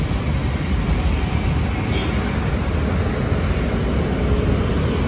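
Loud, steady rushing noise, heaviest in a choppy low rumble, typical of wind buffeting a phone microphone while the person holding it hurries along.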